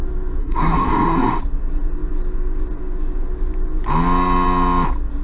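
Hikari HK915 desoldering station's vacuum pump triggered twice, each time a steady buzzing hum of about a second that spins up and winds down, sucking molten solder from a capacitor's joints. A faint steady hum lies underneath.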